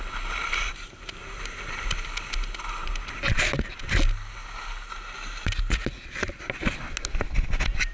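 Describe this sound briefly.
Skis scraping and swishing over snow on a steep descent, in uneven surges.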